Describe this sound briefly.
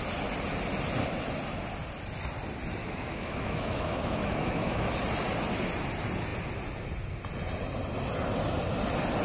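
Surf on a rough sea: small waves breaking in foam and washing up a sandy beach.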